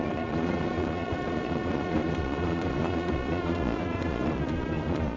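Parrot Disco fixed-wing drone's electric motor and propeller whining at a steady pitch, with wind rushing over the onboard microphone. About three and a half seconds in, the pitch starts to waver and dip slightly as the power is eased back.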